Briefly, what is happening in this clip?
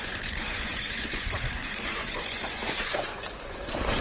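Wind buffeting the microphone and rumble from a moving ride, with scattered knocks from bumps along the way.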